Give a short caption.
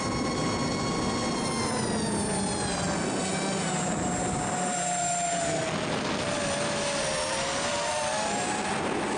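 RC model airplane's motor and propeller whining in flight, heard from the onboard camera.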